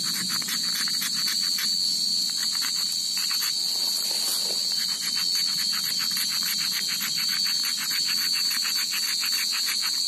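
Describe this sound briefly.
Night insect chorus of crickets and similar insects: a steady high-pitched trill with a dense, fast pulsing underneath that drops out briefly a few times.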